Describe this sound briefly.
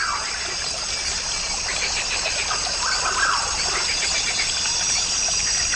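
Nature ambience.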